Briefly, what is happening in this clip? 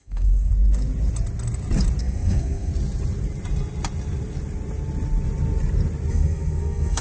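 Car driving slowly, heard from inside the cabin: a steady low rumble of engine and road noise, with a few faint clicks and rattles.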